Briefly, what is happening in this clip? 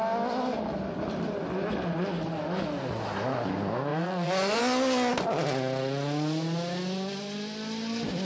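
Rally car engine driven hard through a corner.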